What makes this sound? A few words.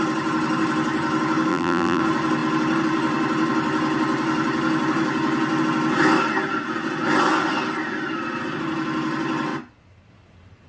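motorcycle engine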